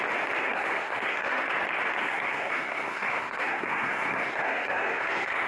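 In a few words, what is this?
audience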